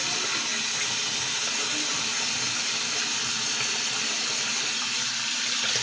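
Bathroom faucet running steadily into a sink, the stream splashing over hands and a makeup brush being rinsed under it.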